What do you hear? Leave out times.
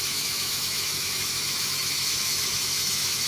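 Boshijie mini ceiling fan motor running, turning a Lego gearbox and model fan.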